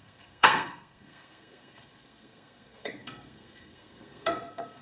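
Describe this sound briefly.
A pot and eggs being handled on a gas hob, with scattered knocks and clinks.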